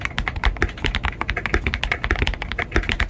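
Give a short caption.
Fast, continuous typing on a Tester84 mechanical keyboard fitted with Panda Fish frankenswitches (Outemu Red Panda stems in Akko Starfish housings, making a snappy, loud tactile switch) under MT3 /dev/tty keycaps.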